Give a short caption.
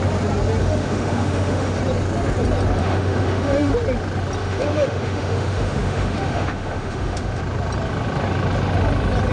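Farm tractor's engine running steadily as it drives a pump, a constant low hum, with indistinct voices over it.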